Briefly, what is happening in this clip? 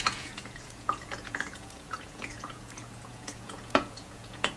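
Used engine oil dripping through a large funnel into a plastic jug, with scattered small drip clicks and a few sharper knocks from handling.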